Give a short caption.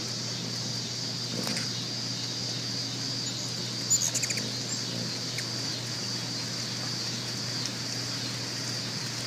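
Steady high-pitched drone of insects.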